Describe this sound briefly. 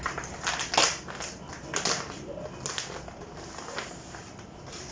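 Plastic packaging crinkling and rustling in short, irregular bursts as a new garment is taken out of its wrapper and unfolded.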